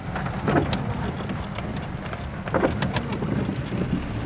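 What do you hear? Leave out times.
Inside a car driving in heavy rain: steady low rumble of the engine and wet tyres with rain on the body.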